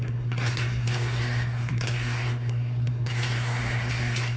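Hammer drill running continuously with a socket on a car lift's anchor bolt, a steady mechanical whir with a fast rattle from the hammer action.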